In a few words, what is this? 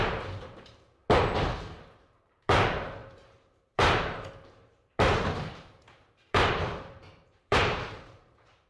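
bangs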